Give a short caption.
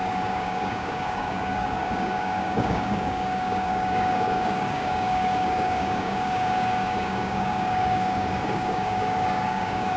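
Running noise inside an Odakyu 8000 series electric train, a refurbished motor car with fully enclosed traction motors, at a steady speed: an even rumble with a steady high whine.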